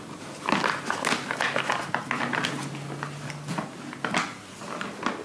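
Handling noise from a blue nylon drogue cone, black tape and a braided nylon rope being worked by hand: irregular rustling, crinkling and scuffing.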